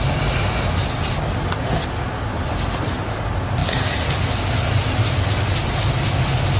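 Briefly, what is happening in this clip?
Stampin' Up! blending brush rubbing over an ink pad and across cardstock: a steady scrubbing swish as ink is loaded onto the brush and blended onto the paper.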